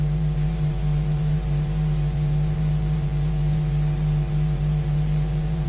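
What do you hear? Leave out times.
Steady low electrical hum with a fixed pitch, like mains hum on the broadcast sound feed, with nothing else heard over it.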